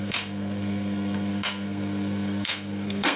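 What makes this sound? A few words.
toggle switch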